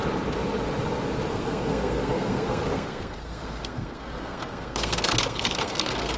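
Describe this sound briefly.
Violent thunderstorm downpour with hail drumming on a car's roof and windshield, heard from inside the car.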